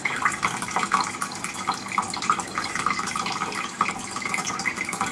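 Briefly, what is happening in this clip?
Small decorative well-shaped water fountain trickling and dripping into its basin: a continuous run of irregular little plinks and splashes.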